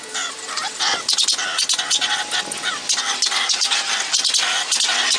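Outdoor sound played back at five times normal speed, turned into rapid, high-pitched clicking and squeaky chatter that comes in quick clusters.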